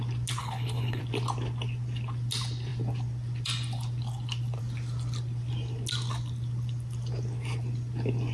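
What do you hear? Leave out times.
A person chewing and biting rotisserie chicken, with wet mouth clicks and crunches scattered irregularly through, a few of them sharp and loud. A steady low hum runs underneath.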